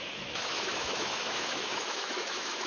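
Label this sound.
waterfall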